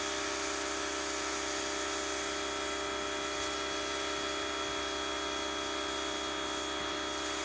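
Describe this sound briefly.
Electric pressure washer running steadily, its motor-driven pump humming under the hiss of the water jet on the wooden deck.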